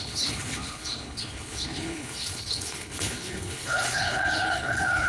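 A rooster crows once near the end, one long call of about two seconds that falls slightly as it ends. Before it, small birds chirp in short high notes over and over, and there is a single sharp click.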